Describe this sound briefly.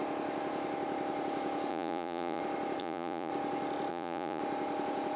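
A boat's outboard motor running steadily at an even pitch, without revving up or down.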